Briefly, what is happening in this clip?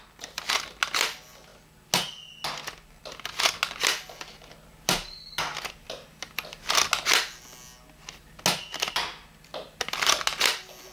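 Toy dart blaster (Mega Bloks Skylanders Giants Trigger Happy) firing whistler darts over and over.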